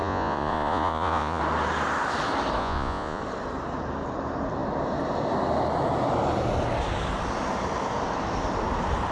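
Diesel engine of a rail-mounted crane running as the machine travels along the track, a steady low hum under a broad rushing noise.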